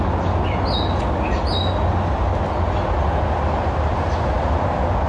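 Steady low outdoor rumble, with a few short bird chirps about a half and one and a half seconds in.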